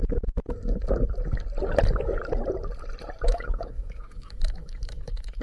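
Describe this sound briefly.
Muffled rush and slosh of water around a chest-mounted camera underwater during snorkeling, over a steady low rumble, with scattered small clicks.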